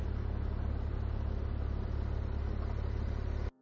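Porsche 911 Turbo S's 3.8-litre twin-turbo flat-six idling, a steady low rumble. It cuts off suddenly near the end.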